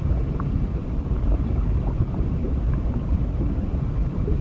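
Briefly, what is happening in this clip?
Underwater ambience: a steady, deep rumbling wash of water noise with faint, scattered ticks and pops through it.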